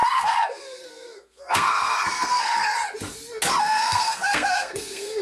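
High-pitched screaming and wailing voices, broken by several sharp smacks as the orange is hacked into pieces.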